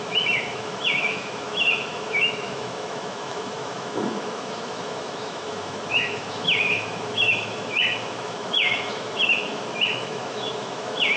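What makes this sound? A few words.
animal call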